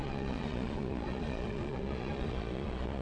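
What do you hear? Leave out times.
Freight train cars rolling past close by: steel wheels clattering over the rails with a steady, loud rumble that keeps on without a break.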